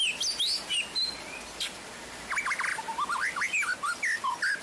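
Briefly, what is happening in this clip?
White-rumped shama (murai batu) singing loud, varied phrases of whistles, pitch glides and rapid trills, in runs with short pauses between them, over a steady hiss of rain.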